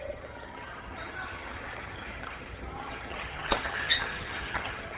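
Table tennis ball being struck back and forth in a rally: sharp clicks of the celluloid ball on rackets and table, the loudest about three and a half seconds in and then every half second or so. They are heard over the steady hiss of a large hall.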